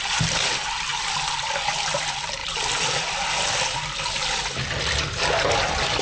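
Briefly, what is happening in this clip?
Tap water running steadily into a sink while surf clams are rinsed of sand, with a few sharp knocks.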